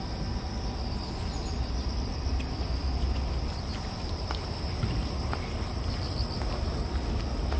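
Insects trilling steadily at a high pitch over a constant low rumble, with a few faint ticks scattered through.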